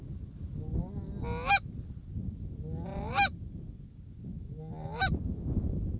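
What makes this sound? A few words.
geese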